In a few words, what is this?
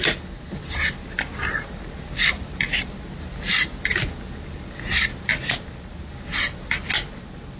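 trading cards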